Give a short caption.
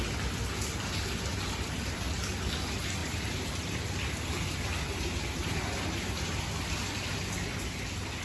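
Water falling and splashing steadily in an indoor atrium garden's water feature, an even rain-like hiss, with a steady low hum beneath it.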